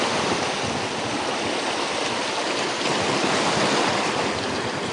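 Sea surf washing in a steady rush of water.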